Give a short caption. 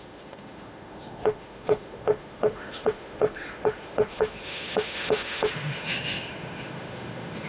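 Chef's knife chopping vegetables and Spam on a wooden cutting board, the blade knocking sharply on the wood.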